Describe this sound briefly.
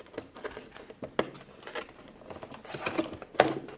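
Cardboard and plastic toy packaging rustling and crinkling as pieces are worked free of a box insert, with scattered small clicks and snaps.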